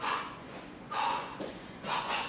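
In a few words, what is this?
breathing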